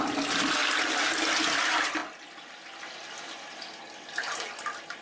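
Toilet flushing: a loud rush of water for about two seconds, then a drop to a quieter, steady hiss of running water.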